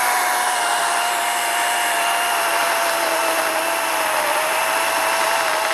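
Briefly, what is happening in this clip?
DeWalt FlexVolt battery chainsaw with a 16-inch bar cutting a tree limb: a steady electric motor whine with chain noise.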